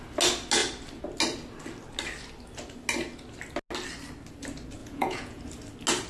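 A spoon knocking and scraping against a glass bowl as chicken pieces are mixed into a wet spice paste, in irregular clinks about a second apart.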